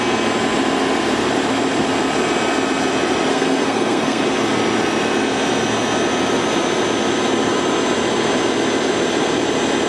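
1995 Takisawa TC-4 CNC lathe running: a loud, steady machine noise with several steady high-pitched whines over it.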